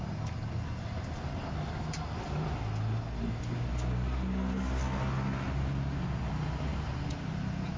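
Road traffic: a motor vehicle's engine running close by, swelling louder through the middle and easing off again, with a few faint clicks.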